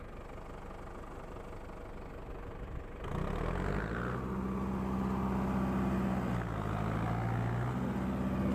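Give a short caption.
Compact four-wheel-drive tractor's engine running at low speed.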